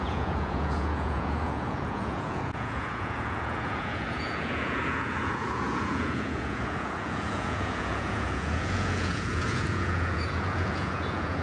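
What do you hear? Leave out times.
Road traffic going past: a steady wash of tyre and engine noise.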